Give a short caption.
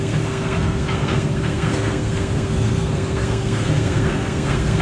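Portable cement mixer running: a steady mechanical hum with scattered, irregular clatter from the mix turning in the drum.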